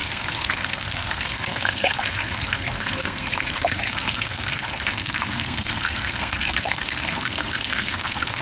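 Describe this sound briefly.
Shallow forest creek trickling over stones: a steady babble of running water with many small plinks and drips.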